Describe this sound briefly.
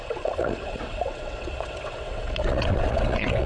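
Underwater sound picked up through a GoPro's waterproof housing: a muffled, steady hum with gurgling water and several sudden low thumps and knocks as the camera is moved through the water.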